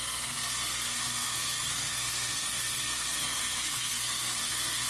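Tap water running steadily into a sink, a continuous hiss.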